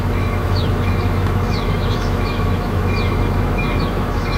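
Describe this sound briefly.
Birds chirping in short, quick falling notes over a steady low rumble from an approaching New Jersey Transit diesel push-pull commuter train.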